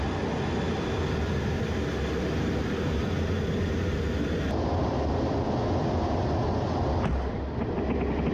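Fighter jet's engines running at high power, heard from inside the cockpit as the jet launches off an aircraft carrier deck, with a single sharp click about two-thirds of the way through.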